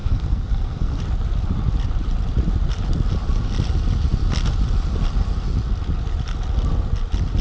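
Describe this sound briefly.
Wind rushing over the microphone of a camera on a road bicycle moving at about 15 mph, a steady low rumble, with a few faint ticks.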